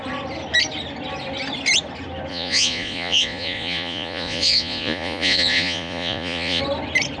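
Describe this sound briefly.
A flock of lovebirds, mostly masked lovebirds, chirping.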